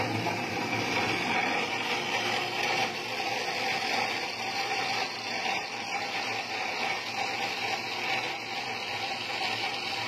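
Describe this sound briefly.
Datyso 400B burr-free circular metal-cutting saw running and cutting bar stock under flood coolant.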